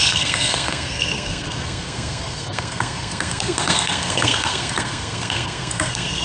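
Table tennis ball clicking off rackets and the table in a rally: a quick run of sharp, irregular ticks from about two and a half seconds in.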